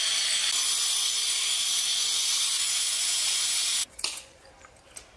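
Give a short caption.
Food frying in hot oil in a pan, sizzling loudly in three stretches that start and stop abruptly. Between them, and through the last part, there are light clicks and scrapes of a utensil stirring.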